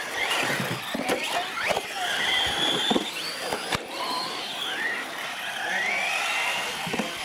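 Several radio-controlled UTV trucks running on loose gravel, their motors whining high and rising and falling in pitch with throttle, over the hiss of tyres on gravel. A few sharp ticks cut through along the way.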